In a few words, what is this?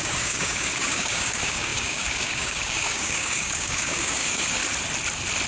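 wind and water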